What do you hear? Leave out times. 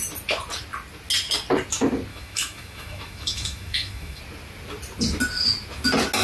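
Chopsticks and metal spoons clinking and tapping against bowls and a metal serving tray while eating, in scattered sharp clicks.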